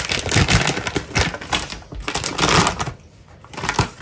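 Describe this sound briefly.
A quick run of small clicks and taps: a black mesh sieve and a metal spoon knocking against a plastic mixing bowl as they are handled.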